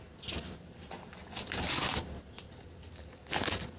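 Plastic wrapper of a Bourbon cream biscuit pack being torn open by hand: three short ripping, crinkling bursts, spaced about a second and a half apart.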